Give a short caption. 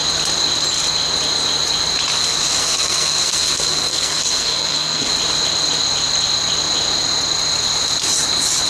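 Rainforest insects droning in a steady, unbroken high-pitched whine.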